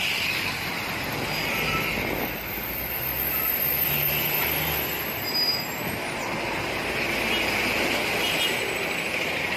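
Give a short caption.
Heavy road traffic.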